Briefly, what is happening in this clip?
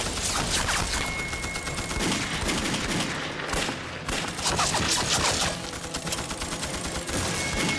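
Sustained battle gunfire: dense, rapid volleys of rifle and automatic-weapon shots overlapping one another without a break.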